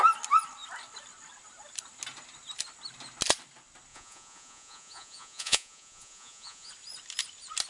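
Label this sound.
dog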